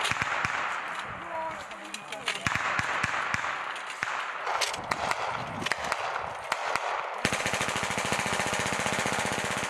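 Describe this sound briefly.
Belt-fed machine-gun fire.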